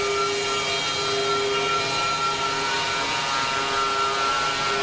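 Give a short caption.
Sustained drone of many steady held pitches layered into a dense cluster over a hiss, changing very little throughout.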